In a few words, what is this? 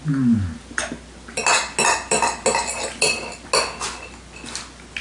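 cutlery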